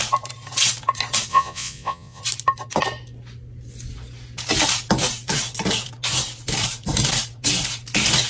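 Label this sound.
frying pan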